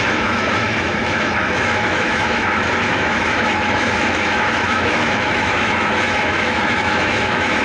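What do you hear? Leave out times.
Large workshop lathe turning a tamarind-wood log, running with a steady mechanical rattle.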